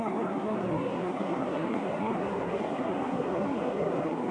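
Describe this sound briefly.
Muddy floodwater of the flash-flooding Malom stream rushing through village streets in a steady rush of noise.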